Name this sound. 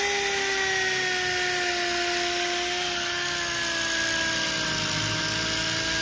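drill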